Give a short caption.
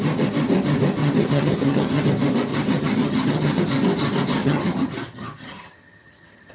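Japanese-style pull saw cutting through a small wooden pen blank in a wooden miter box, with fast, even back-and-forth strokes.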